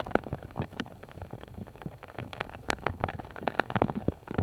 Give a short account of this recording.
Rainy, windy day. Some ice sheets left in flooded meadow. contact microphones on ice.